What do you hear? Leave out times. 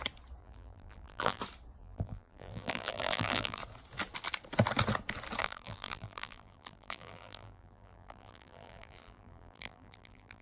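Plastic candy wrappers crinkling and rustling as packets are handled in a cardboard box, in three spells with a few light clicks between.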